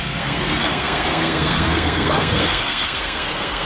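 Several sport motorcycles running together at riding speed, their engines mixed with heavy wind rush on a bike-mounted camera mic. About two seconds in, one engine note rises briefly as a bike is revved.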